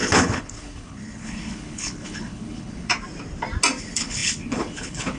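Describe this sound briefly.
Irregular metallic clinks, knocks and rattles of a microwave oven's sheet-metal casing and internal parts being handled and pulled apart by hand.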